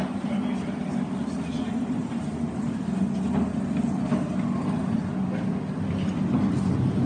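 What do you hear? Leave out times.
Steel wheels of a new Alan Keef-built narrow-gauge flat wagon rumbling along the workshop rails as it is pushed by hand, growing louder as it comes closer.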